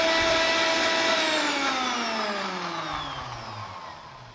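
Electric blender motor running at steady speed, whipping curd and sugar, then switched off about one and a half seconds in; its whine falls steadily in pitch and fades as the motor spins down.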